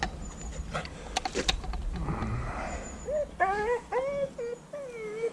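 Dog whining: a run of short, wavering whimpers in the second half, after a few light clicks and knocks near the start.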